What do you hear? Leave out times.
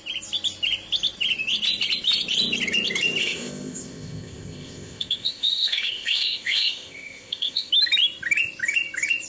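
Caged ruby-throated bulbul (kutilang emas) singing.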